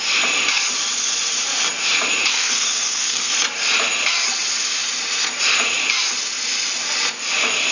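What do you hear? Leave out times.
CNC plasma cutter's arc hissing loudly as it cuts small round holes in stainless steel sheet.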